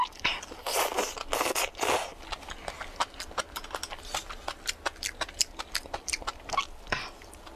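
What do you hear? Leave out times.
Eating sounds from bacon-wrapped enoki mushrooms in chili sauce.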